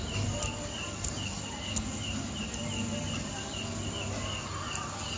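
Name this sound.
chirping animal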